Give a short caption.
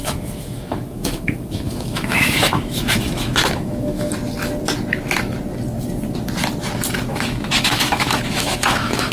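Paper and cardboard being handled: scattered rustles and light taps as a printed manual and box inserts are moved.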